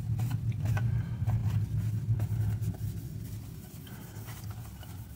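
Paper towel rubbing and scrubbing along a steel Glock pistol barrel as solvent is wiped off it, with light handling clicks. A low steady hum sits underneath and fades out about halfway through.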